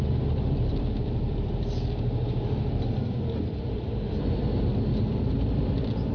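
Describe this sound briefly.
Engine and road rumble of a city bus heard from inside while riding.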